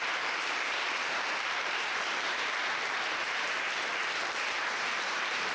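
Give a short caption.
Audience applause, steady and sustained without a break.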